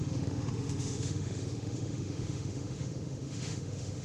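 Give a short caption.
A steady low engine drone, like a small motor vehicle running nearby, with a few faint taps.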